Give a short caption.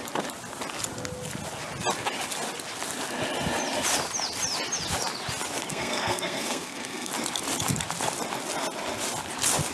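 Footsteps of a person walking across grass, faint.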